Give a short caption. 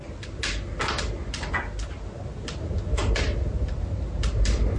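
Wood fire burning in a closed wood stove.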